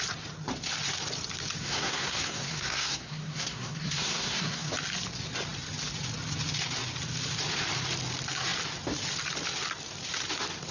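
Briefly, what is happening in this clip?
Sand-cement lumps being crushed and crumbled by hand into a basin: dense, continuous gritty crunching and crackling as the pieces break apart and fall.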